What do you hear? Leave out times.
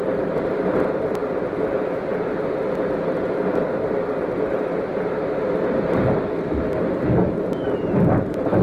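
Steam locomotive Flying Scotsman with a steady, loud rush of escaping steam.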